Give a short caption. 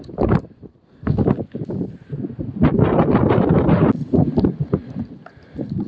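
Speech: voices talking in short spells with brief pauses.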